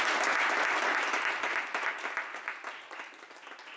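Audience applauding, loud at first and dying away toward the end.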